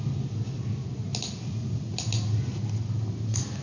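A few short, sharp clicks at irregular spacing, four in all, with a faint low steady hum underneath. The clicks are of the kind made while operating a computer as the slides are moved on.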